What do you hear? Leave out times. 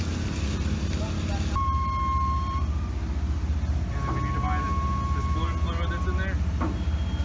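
Propane-fuelled Hyster forklift engine running steadily as it carries a heavy machine.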